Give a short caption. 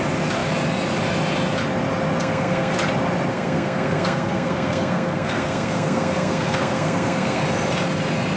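Steady roar of a gas-fired forge's burner and blower while a steel bar heats in it, with a constant hum and a few faint metallic clinks.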